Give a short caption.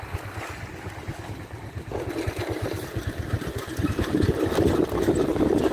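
A vehicle's engine running with a steady, fast low pulsing rumble.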